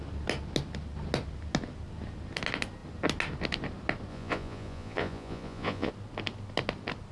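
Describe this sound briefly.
Metal hook pick clicking and scraping against the pins inside a brass padlock's keyway while a tension wrench holds the plug: irregular sharp clicks, some in quick clusters, as the lock is picked.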